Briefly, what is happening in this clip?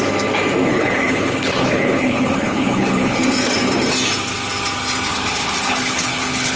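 Electric motor of a paper cutting machine running steadily with a low mains hum.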